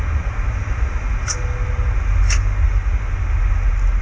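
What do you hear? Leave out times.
Boeing 737 flight-deck noise on the ground: a steady low rumble with a hiss over it, the jet at low power.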